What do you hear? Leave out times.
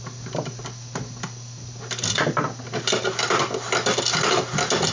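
Hands fitting small plastic and metal parts onto a curtain track with a screwdriver make light clicks and knocks.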